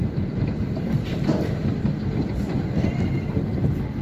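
Large hailstones pelting down on the ground and parked cars: a dense, steady clatter with a few sharper knocks.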